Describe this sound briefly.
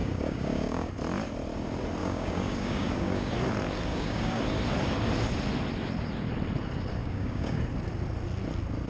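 Dirt bike engine revving up and down through the gears as it is ridden at speed around a motocross track.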